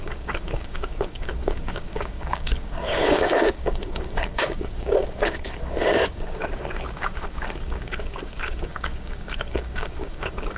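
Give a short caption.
Close-miked eating sounds: a person chewing soft Chinese glass noodles and kimchi-braised pork ribs.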